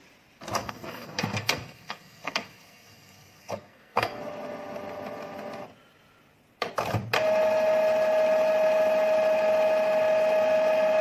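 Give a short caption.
Canon PIXMA G2411 inkjet printer's mechanism working through a cleaning cycle to refill its empty ink tubes. It opens with several clicks and clacks and a brief hum.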